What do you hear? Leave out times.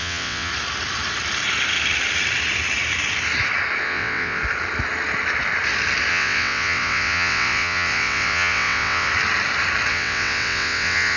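Battery-powered TrackMaster toy train motors running, their plastic wheels on plastic track giving a steady whirring hiss.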